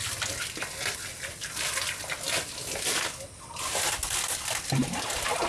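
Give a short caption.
Rubber boots stepping through dry leaves and twigs, making scattered crunches and rustles, with birds calling faintly in the background.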